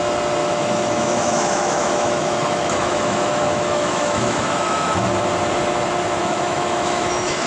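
Schwabe die-cutting press running with a steady whirring hum carrying a few steady tones. A short hiss comes in about one and a half seconds in, and there are a few faint ticks.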